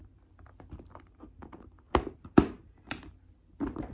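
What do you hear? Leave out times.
Handbags being handled: light clicks, taps and rustles.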